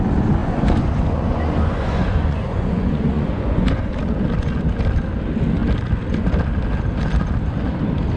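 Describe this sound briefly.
Wind rushing over the microphone of a bicycle-mounted camera as it rides along.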